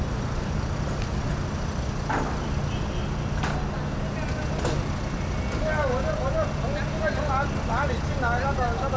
Taipei, Taiwan - Discharge
Discharge, Sony PCM D50